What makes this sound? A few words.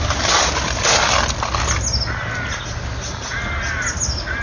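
footsteps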